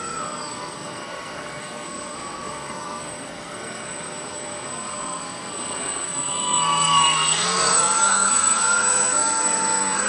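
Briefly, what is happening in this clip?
Brushless electric motor and 10x5 propeller of a foam-board RC plane in flight: a whine that rises and falls in pitch with throttle changes and passes.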